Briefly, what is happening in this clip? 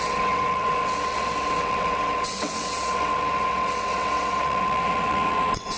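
Automated CNC aluminium profile punching and cutting machine running: a steady high whine.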